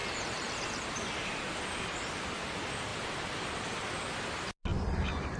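Steady, even outdoor background noise with a few faint bird chirps near the start. After a cut about four and a half seconds in, ducks begin quacking.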